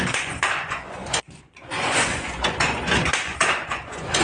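Wooden handloom being worked by its foot treadles: a run of uneven wooden knocks and clacks from the treadles and loom mechanism.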